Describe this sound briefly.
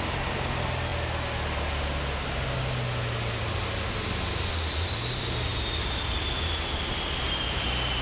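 HSV Clubsport's V8 running low on a chassis dyno under a loud, steady rush of air from the cooling fans.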